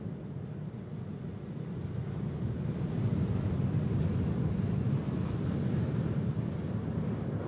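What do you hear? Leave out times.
Ocean surf breaking on the shore.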